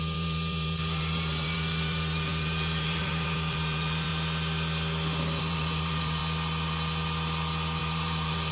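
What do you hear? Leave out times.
Small benchtop mini lathe switching on and running at a steady speed, spinning a model-locomotive motor armature for a commutator polish.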